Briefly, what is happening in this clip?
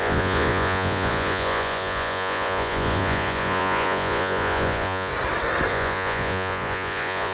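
Street traffic noise.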